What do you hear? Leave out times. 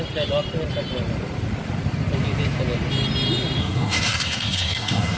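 Motorcycle engine running steadily, a low even hum, with people's voices talking over it.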